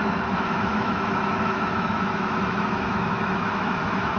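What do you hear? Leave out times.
Cessna 525 CitationJet's twin Williams FJ44 turbofan engines running steadily at ground idle: an even jet noise with a few whining tones that hold their pitch.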